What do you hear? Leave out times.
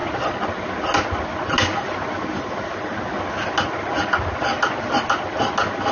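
Tailor's scissors snipping through kurta cloth.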